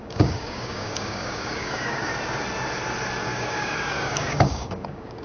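Cordless drill driving a screw into treated lumber: the motor whines for about four seconds, its pitch sagging slightly as the screw goes in, then stops. Sharp clicks come as it starts and stops, and another knock follows about a second later.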